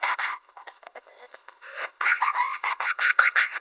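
A small child giggling and babbling in short, high-pitched bursts.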